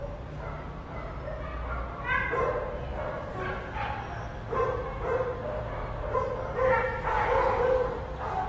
成蘆大橋, Luzhou Dist., New Taipei City - Under the bridge
New Taipei City, Taiwan